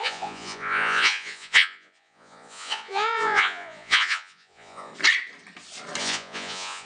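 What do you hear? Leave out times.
Two English bulldogs, a puppy and an adult, play-fighting: growls and barks, with several high yelping calls that slide down in pitch, among bursts of scuffling.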